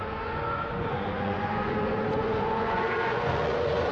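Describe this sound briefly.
Race car approaching down the straight, its engine note climbing steadily and growing louder.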